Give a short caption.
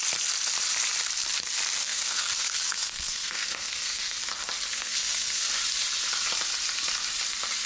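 Pompano and whiting fillets sizzling in hot avocado oil in a stainless steel pan.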